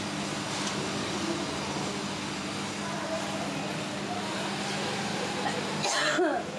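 A few coughs near the end, over a steady low hum and a faint murmur of voices in the room.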